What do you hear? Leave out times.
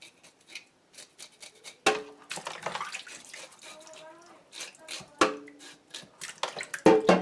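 Water splashing and dripping in a plastic basin in a sink as raw Banga Mary fish are handled and cut into fillets with a knife.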